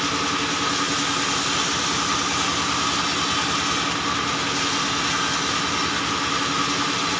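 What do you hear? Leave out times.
Vertical band saw running steadily while its blade rips acacia logs lengthwise: a constant machine drone with a held low hum and a higher whine.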